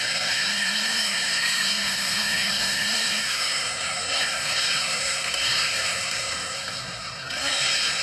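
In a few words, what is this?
chainsaw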